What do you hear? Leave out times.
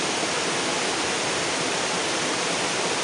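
Steady rushing of flowing stream water, an even hiss that does not change.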